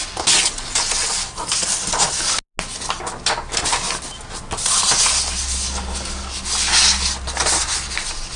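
Sheets of notepad paper rustling as pages are handled and flipped over, in a few separate swells of rustling.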